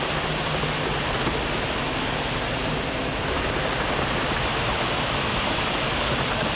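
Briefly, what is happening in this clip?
Concrete mixer truck discharging leftover concrete down its chute: a steady rushing wash of wet concrete sliding out over the running truck.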